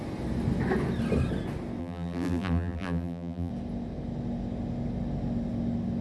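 Sliding doors of a Kawasaki C151 MRT train closing, with a clatter about a second in and two sharp knocks near three seconds as they shut, followed by a steady low electric hum from the train's equipment while it stands at the platform.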